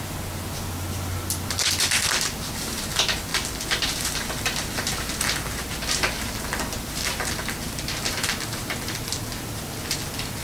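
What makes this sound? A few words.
powder block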